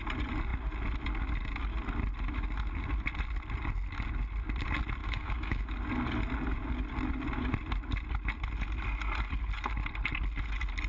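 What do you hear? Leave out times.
Mountain bike riding over a dirt singletrack, heard from a handlebar-mounted camera: a steady loud rumble of wind and trail vibration with constant rattling and clattering of the bike over bumps.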